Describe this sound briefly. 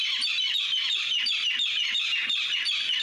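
Barred rail calling: a continuous, rapid series of loud, harsh, high squawking notes.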